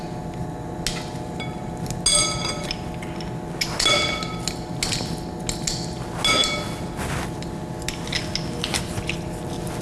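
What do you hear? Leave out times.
A metal fork and garlic press clinking against a glass mixing bowl as pressed garlic is scraped into the marinade.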